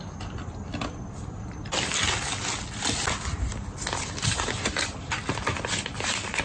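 Clear plastic packaging bags and paper label sheets rustling and crinkling as they are handled and gathered up, a run of irregular crackles that gets busier about one and a half seconds in.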